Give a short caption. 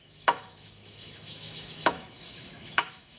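Hammer driving nails into the wooden boards of the stair-step forms.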